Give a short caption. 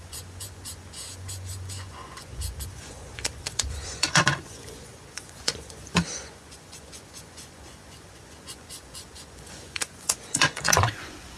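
Ohuhu alcohol marker working on white card stock: a run of faint, quick, scratchy nib strokes as the ink is laid down.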